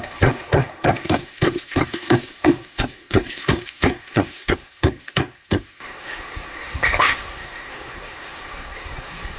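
Raw chicken wings being kneaded by hand with chopped onion and spices in an enamel bowl: wet squelching slaps, about three a second, growing weaker and stopping about five and a half seconds in. After that there is only a faint background with one brief rustle.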